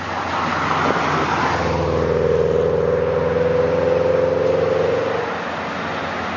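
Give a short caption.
Alstom Citadis Dualis tram-train running past on steel rails.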